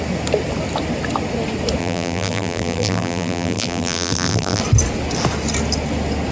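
A hooked rainbow trout splashing at the water's surface while being played on the line, a splash of about half a second some three and a half seconds in, followed at once by one sharp knock.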